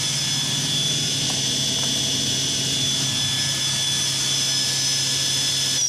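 Cincinnati Milacron Arrow 1250 vertical machining center's spindle running at 8,000 RPM: a steady high whine over a low hum. Near the end the whine starts falling in pitch as the spindle slows down.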